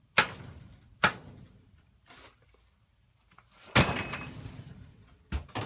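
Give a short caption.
Handling noise.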